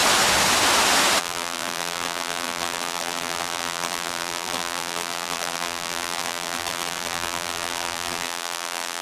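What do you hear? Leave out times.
Waterfall pouring down a rock cleft into a pool, a steady, loud rush of falling water that holds unbroken throughout.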